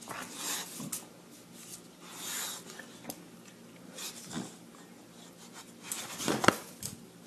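Boxer dog mouthing and tossing a plush toy on a tile floor: scattered soft rustles, snuffles and knocks, the loudest a short sharp sound about six and a half seconds in.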